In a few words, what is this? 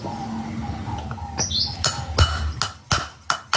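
bird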